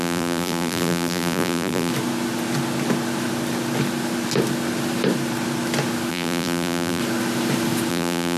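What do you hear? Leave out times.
Light, irregular clicks and taps of small drone frame parts, a 3D-printed TPU camera mount and frame plates, being handled and fitted together by hand, with two sharper ticks late on. A steady low hum runs underneath.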